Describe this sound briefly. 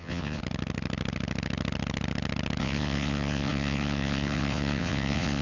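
Harley-Davidson Forty-Eight's air-cooled V-twin running through loud Vance & Hines exhausts while being ridden. It pulls under throttle.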